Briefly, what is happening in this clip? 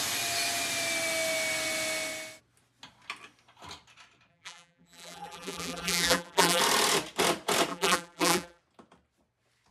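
Shop vacuum running with a steady whine, sucking up aluminium drill shavings from the floor.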